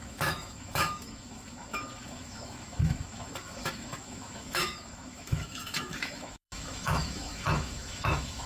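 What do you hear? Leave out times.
Steel mason's trowel striking a concrete cinder block to chip and break it along a scored line: sharp metallic taps, some single and some in quick runs of three or four.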